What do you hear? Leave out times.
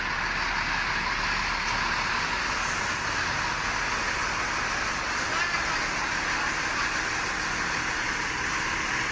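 Intercity bus's rear diesel engine idling with an uneven, limping beat ('pincang'), which the crew put down to dirty diesel fuel clogging the fuel line.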